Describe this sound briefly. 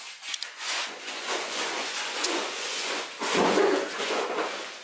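Rustling, scraping and clattering of junk being shifted by hand.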